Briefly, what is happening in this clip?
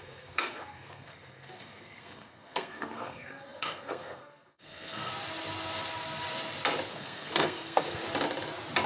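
Wooden spatula stirring jute leaves in a nonstick pan, with sharp knocks and scrapes against the pan.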